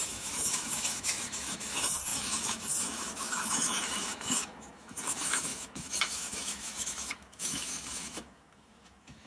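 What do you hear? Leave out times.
A dark drawing stick scratching and rubbing across a stretched canvas in quick, looping scribbled strokes.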